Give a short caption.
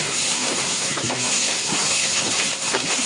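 Old black single-cylinder stationary diesel engine, a Ruston type, running steadily while belt-driving a wood-cutting band saw: a loud, even clatter and hiss with a faint steady high whine over it.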